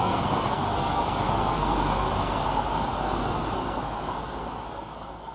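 Steady rushing noise of floodwater running down a city street, fading out over the last couple of seconds.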